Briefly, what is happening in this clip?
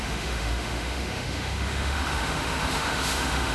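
Heavy diesel truck traffic: a steady low engine rumble.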